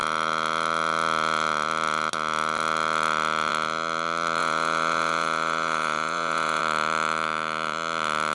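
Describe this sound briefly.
Fronius TransSteel 4000 Pulse MIG welding arc. In pulse mode it gives a steady buzzing tone.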